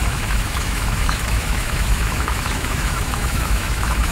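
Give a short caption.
Fountain jets splashing into a pond: a steady patter of falling water with a low rumble underneath.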